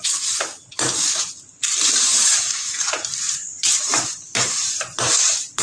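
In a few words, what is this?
spatula stirring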